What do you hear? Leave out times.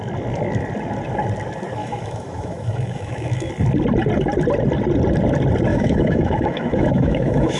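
Scuba breathing heard underwater through the regulator: three short hisses of air drawn through the demand valve, between longer low gurgles of exhaled bubbles.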